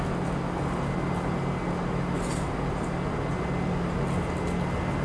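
Steady urban background of distant road traffic: an even rush of noise over a constant low hum.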